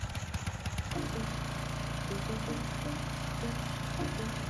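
Gasoline pressure washer running, its small engine pulsing until about a second in, then settling into a steady drone as the trigger is pulled and the pump loads up, with the hiss of the high-pressure water jet spraying a dirt bike.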